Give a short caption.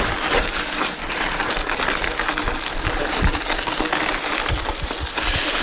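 Mountain bike descending a dirt singletrack: tyres rolling over loose dirt and rocks, with a constant clatter of small rattles and knocks from the bike.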